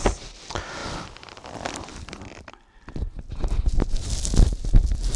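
Rubbing and scraping handling noise picked up by a lavalier microphone inside a Schuberth full-face helmet as the chin strap is undone and the helmet is pulled off, with a short lull about halfway and a few low knocks near the end.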